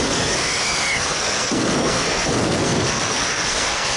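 Dense, continuous crackling of a hand-lit mascletà's firecrackers, with a short rising-and-falling whistle about a second in.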